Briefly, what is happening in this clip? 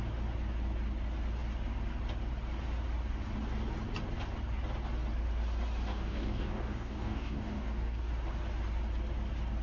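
Outrigger fishing boat's engine running steadily under way, a loud, unbroken low rumble with the hiss of water and wind.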